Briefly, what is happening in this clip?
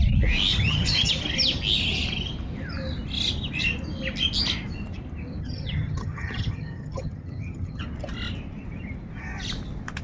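A flock of house crows squabbling over food.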